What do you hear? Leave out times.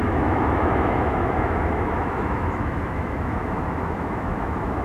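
Airbus A318's twin jet engines at takeoff power as it lifts off and climbs away.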